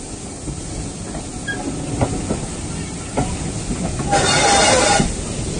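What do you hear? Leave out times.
Steam-hauled passenger coaches rolling slowly past on the rails, with hissing steam.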